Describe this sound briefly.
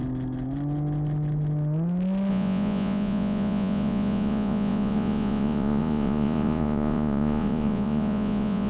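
RC model airplane's motor and propeller heard from the onboard camera, a steady drone whose pitch follows the throttle.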